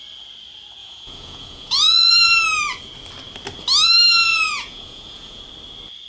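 A young kitten meowing twice, loud and plaintive, from down inside a narrow pipe. Each meow lasts about a second, rising then falling in pitch.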